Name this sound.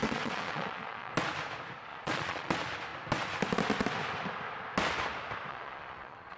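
fireworks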